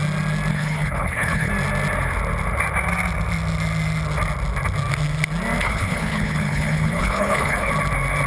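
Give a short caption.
Yamaha Nytro RTX SE snowmobile's four-stroke triple engine running at trail speed, its pitch rising and falling with the throttle, with a higher whine that rises and falls along with it.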